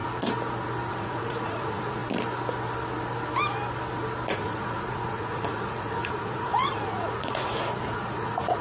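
A cat giving a few short, faint meows that rise in pitch, mostly in the second half. Three sharp knocks or taps, about two seconds apart in the first half, are the loudest sounds.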